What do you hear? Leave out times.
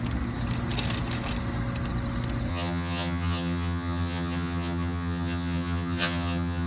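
Crinkling, crackling and tapping of plastic food packaging and foam trays being handled on dry grass, with scattered irregular clicks, over a steady low hum.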